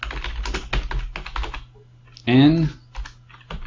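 Typing on a computer keyboard: a quick run of keystrokes, then a short voiced sound from the typist about halfway through, then a few more keystrokes.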